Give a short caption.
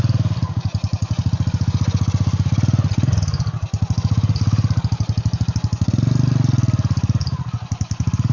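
Small underbone motorcycle engine running close by with a steady low firing beat.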